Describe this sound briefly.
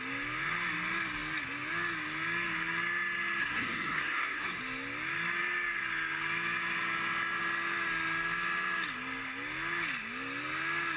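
Turbocharged snowmobile engine revving up and down over and over as the sled is ridden.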